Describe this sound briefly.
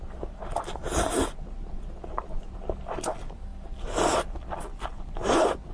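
A person slurping and chewing instant fried noodles (spicy Peyoung yakisoba).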